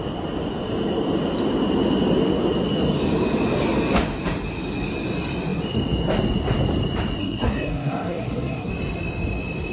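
R160A subway train with Alstom propulsion pulling into an underground station and slowing past the platform: a loud rumble of the cars going by, a high steady squeal or whine that shifts pitch a few times, and several sharp clacks as wheels cross rail joints in the middle of the passage.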